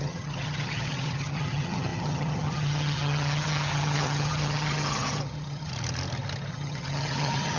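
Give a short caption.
Demolition-derby compact car engines revving hard.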